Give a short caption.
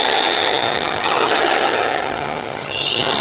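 Squash rally.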